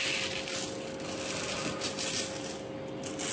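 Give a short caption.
Kitchen handling noises.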